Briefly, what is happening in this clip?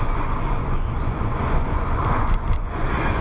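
Car driving along a city street, heard from inside the cabin: a steady engine and road rumble with tyre noise that swells and eases a few times.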